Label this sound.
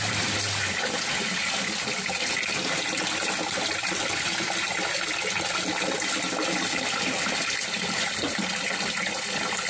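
running water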